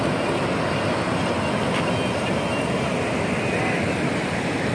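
Steady rushing of a river in flood running over rocks, mixed with wind buffeting the microphone; one short sharp click about four and a half seconds in.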